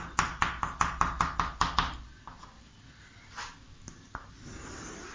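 Chalk tapping on a chalkboard in a quick run of about a dozen short strokes, some six a second, as hatch marks are dashed along the back of a drawn mirror. A few single chalk taps follow.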